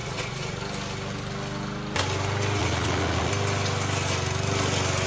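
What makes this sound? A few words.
lawn mower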